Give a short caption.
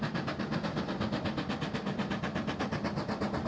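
GWR Manor Class 4-6-0 steam locomotive No. 7812 'Erlestoke Manor' hauling a train, its rapid, even exhaust beats growing steadily louder as it approaches.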